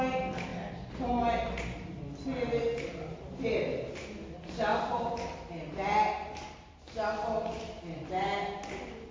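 A voice talking, not made out as words, over dancers' shoes tapping and shuffling on a hard floor.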